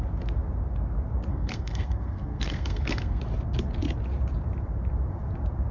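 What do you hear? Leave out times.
Plastic food packet crinkling and tearing as it is opened by hand: irregular crackles and rustles.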